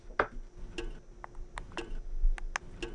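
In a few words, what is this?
ringback tone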